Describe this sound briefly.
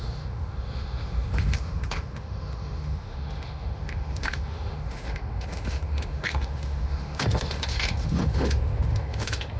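Handling noise over a steady low rumble, with scattered small clicks.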